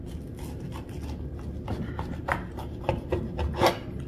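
Carving knife cutting down along the breastbone of a roasted turkey breast: faint scraping with soft clicks, a few sharper ones in the second half.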